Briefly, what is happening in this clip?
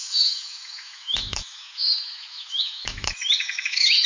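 Songbirds chirping in many short, quick, falling chirps.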